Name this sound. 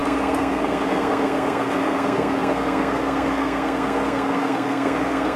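cooktop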